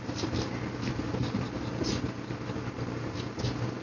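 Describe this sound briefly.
Cats' paws pattering and scrabbling on a laminate floor as they dash and pounce.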